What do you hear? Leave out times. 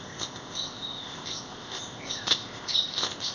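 Small birds chirping repeatedly in the trees, over irregular crunching and crackling of dry fallen leaves and twigs being stepped on and disturbed.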